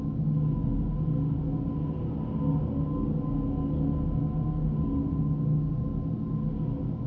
Antalieptė, Lithuania, churchs rain pipe
Another sound excursion with geophone. This time - the rain pipe of Antaliepte's church.